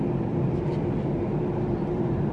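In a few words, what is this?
machine hum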